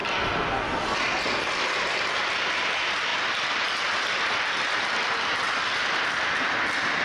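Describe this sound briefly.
Ice hockey rink sound: a steady hiss of skates on the ice with scattered knocks of sticks and puck.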